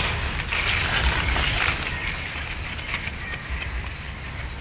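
Forest insects chirping steadily in a high, even pattern. Brief rustling and scraping sounds come at the very start and again about two seconds in.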